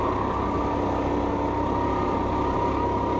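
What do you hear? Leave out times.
Kart engine running hard at lap speed, heard onboard.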